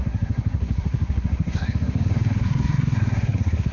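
Motorcycle engine running with a rapid, even pulsing, getting louder from about one and a half seconds in.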